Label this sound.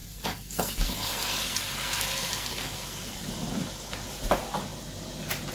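sizzling water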